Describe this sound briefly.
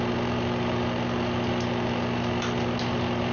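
A steady machine hum holding several constant low pitches, with a few faint clicks over it.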